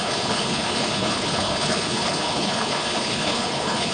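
TIG welding arc from a 1980s Miller EconoTwin welder burning steadily as a bead is laid with filler rod: an even hiss with a faint hum under it.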